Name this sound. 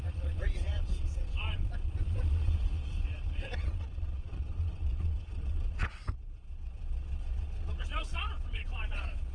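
car engine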